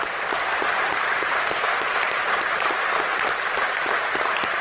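An audience in a large hall applauding steadily, a dense wash of many people's clapping.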